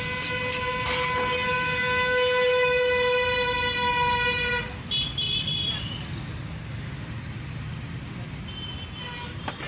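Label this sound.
vehicle horn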